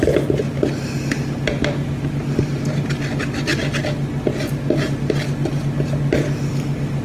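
A utensil scraping the last of the mixture out of a plastic jug: light scratching with small taps and clicks, then a few louder knocks near the end.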